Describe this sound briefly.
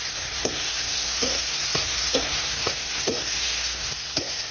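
Sliced red onions sizzling in hot oil in a metal kadai.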